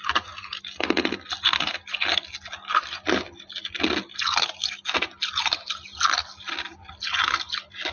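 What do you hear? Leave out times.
Freezer frost being crunched.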